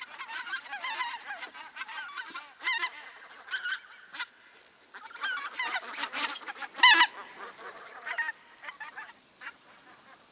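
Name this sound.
geese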